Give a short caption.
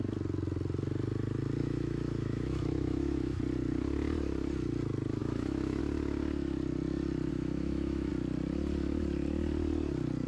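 Honda CRF 250F dirt bike's single-cylinder four-stroke engine running at a fairly steady pace while riding a trail, with occasional knocks and rattles.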